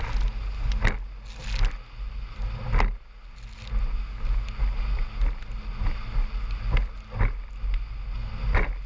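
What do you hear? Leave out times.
Small boat running fast across wind-chopped water.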